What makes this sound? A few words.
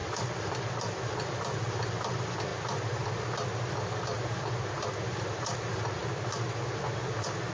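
microtome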